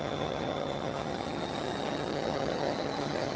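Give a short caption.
Class 57 diesel locomotive, an EMD two-stroke V12, passing slowly at close range.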